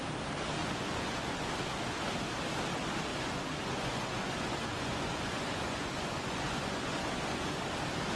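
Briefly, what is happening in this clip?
Waterfall rushing steadily: white water pouring down through a rocky gorge.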